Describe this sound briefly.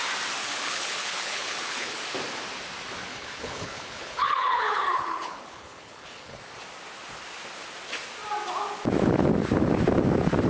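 Steady rushing hiss of falling water from a stone garden cascade.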